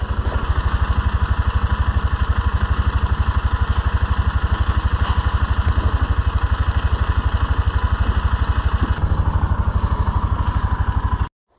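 Polaris Ranger utility side-by-side's engine running steadily with an even low pulse, stopping abruptly near the end.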